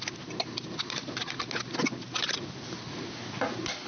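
Irregular light clicks and taps of a metal fork against an opened sardine tin and a ceramic plate as sardines are lifted out of the tin onto the plate.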